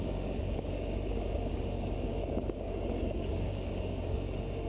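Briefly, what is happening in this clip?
Adventure motorcycle's engine running at a steady pace while riding a dirt road, its note drifting only slightly, over a constant low rumble.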